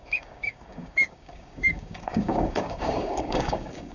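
A series of short, high whistled peeps about every half second, then two sharp shotgun blasts about a second and a half apart, near the end.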